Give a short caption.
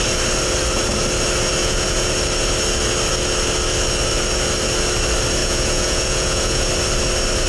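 Low, steady hum with a faint hiss and a few constant tones, unchanging throughout, with no distinct events.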